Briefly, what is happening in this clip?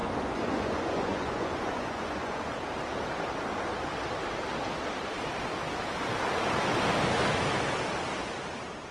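Ocean surf.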